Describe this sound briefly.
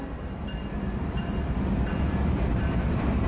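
Norfolk Southern GE Evolution Series diesel locomotive sounding its multi-note horn for a road grade crossing: two shorter blasts.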